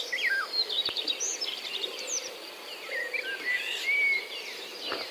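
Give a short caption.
Small birds chirping and calling in quick short notes over a steady high insect trill.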